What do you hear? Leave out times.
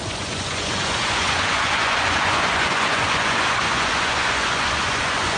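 Sea waves breaking and washing up a pebble beach.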